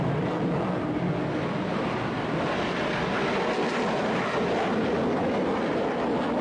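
Continuous roar of military jet aircraft flying low overhead, growing a little brighter around the middle.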